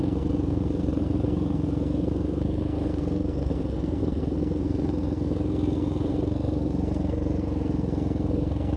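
Yamaha Raptor 700 ATV's single-cylinder four-stroke engine running at a steady, moderate speed, heard close up from the handlebars.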